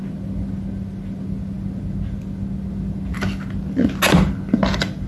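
A short run of crinkles and light knocks from a paperboard takeout box being handled as a piece of fried chicken is picked out of it. The sharpest knock comes about three and a half seconds in, over a faint steady hum.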